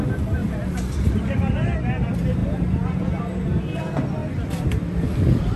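Busy street ambience: a steady low traffic rumble under the chatter of a crowd of voices, with a few sharp clicks.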